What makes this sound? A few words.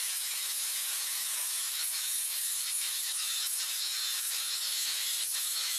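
grinder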